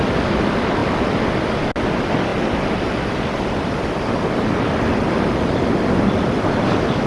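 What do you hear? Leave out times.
Sea surf breaking and washing on a pebble beach.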